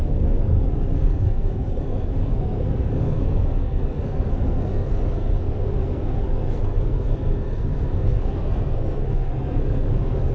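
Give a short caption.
Fiat Ducato van heard from inside its cab while driving: a steady engine hum over a continuous low road rumble.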